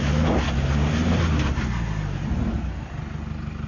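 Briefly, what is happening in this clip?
Four-wheel drive's engine revving up and down repeatedly as it is driven up a rock step.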